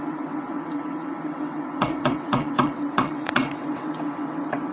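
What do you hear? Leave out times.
A steady hum.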